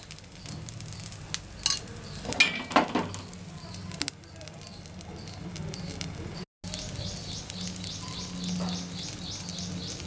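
Set dosa batter sizzling in ghee on a hot dosa tawa, with a glass lid clinking against the pan as it is set down about two and a half seconds in. The sizzling then carries on steadily under the lid.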